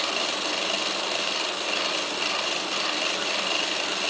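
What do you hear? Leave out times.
Small DC gear motors of a model four-wheel-steering robot chassis running steadily, a continuous high whir with no let-up.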